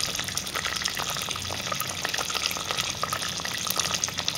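Thick dark-berry jam boiling hard in a stainless saucepan, its bubbles popping in a steady, very crackly patter of fine ticks. The crackly bubbling marks the last stage of jam cooking: most of the water has boiled off and the jam is nearing its setting temperature.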